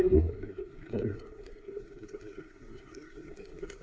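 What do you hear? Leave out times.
Water gurgling and sloshing over a low rumble.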